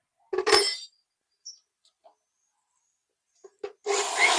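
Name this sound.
power tool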